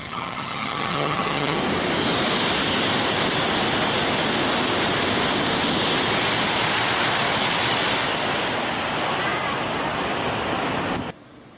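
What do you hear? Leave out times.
E5-series Shinkansen passing through the station at high speed without stopping.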